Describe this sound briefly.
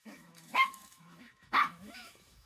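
Small Chihuahua dogs yapping in play.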